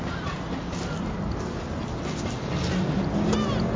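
Footsteps on the gravel ballast of a railway track, a steady walking pace over a low steady hum, with a few short high squeals near the end.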